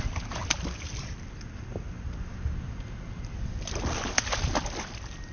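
A hooked snakehead thrashing at the water's surface beside a kayak: a bout of splashing at the start and another about three and a half seconds in, each with a sharp knock.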